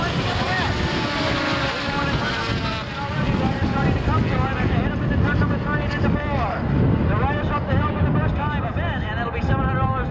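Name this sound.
motorcycle engine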